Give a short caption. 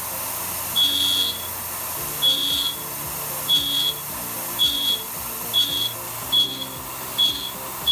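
Tormach PCNC 770 CNC mill cutting aluminium with a quarter-inch three-flute end mill on an adaptive-clearing toolpath. A steady machine hum is broken by short high-pitched whines each time the cutter swings into the cut.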